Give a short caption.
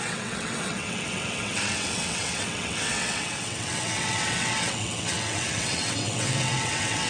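Hand tools scraping and rubbing on a repaired metal engine plate as it is marked out with a scriber and steel square, over a steady hiss of workshop noise.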